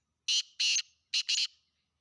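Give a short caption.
Male black francolin calling.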